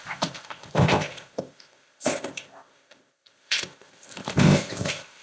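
A child car seat being pulled out of its cardboard box: a series of short scraping, rustling knocks, with one heavy thump about four and a half seconds in.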